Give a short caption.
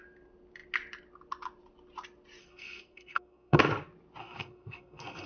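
Kitchen handling sounds while beating eggs: scattered clicks and two loud knocks of things set down on the counter.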